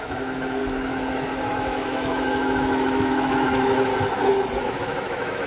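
The sound system of an MTH Premier PS3 model of Union Pacific Big Boy 4014 blows a long chime steam whistle of about four seconds, over the running noise of the O-gauge train on the track. The whistle is the loudest thing here.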